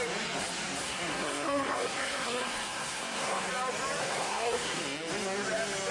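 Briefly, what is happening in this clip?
Two-stroke motocross bikes revving hard as they ride the dirt track, the engine pitch climbing and dropping over and over as the riders work the throttle and shift through jumps and turns.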